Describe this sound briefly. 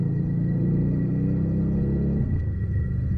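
Harley-Davidson Street Rod's 750 cc V-twin running on the move.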